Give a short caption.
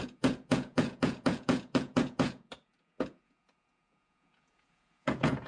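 Pliers tapping and knocking on a small metal connector pin against a wooden workbench.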